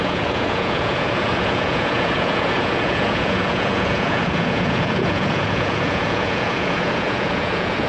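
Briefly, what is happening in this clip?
2016 Ford Explorer's engine idling steadily.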